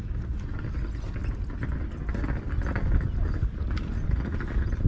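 Outdoor background noise: a steady low rumble of wind on the microphone, with faint voices of other people.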